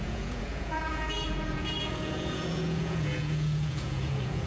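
Road traffic: a vehicle engine running steadily, with a horn sounding about half a second in and lasting about a second.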